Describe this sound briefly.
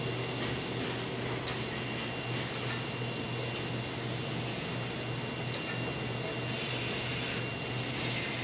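Presstek Dimension 225 computer-to-plate unit running, a plate moving through its rollers: a steady mechanical hum with a faint high whine.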